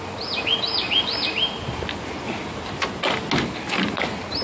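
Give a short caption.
A songbird singing two runs of quick, repeated arching chirps. Between the runs come four sharp clicks, the loudest sounds, as the 1939 Chevrolet sedan's door handle and latch are worked and the door is opened.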